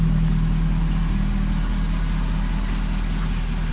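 A 2006 Chevrolet Corvette's LS2 V8 idling steadily through an aftermarket Borla exhaust, with a low, even rumble.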